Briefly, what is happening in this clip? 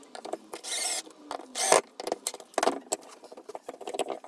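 Cordless drill driving screws into small plywood parts, the motor running in short bursts that speed up and slow down with the trigger, mixed with clicks and knocks from the wood.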